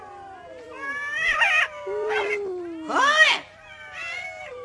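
Several cats meowing, their drawn-out calls overlapping at different pitches, the loudest a rising-then-falling meow about three seconds in.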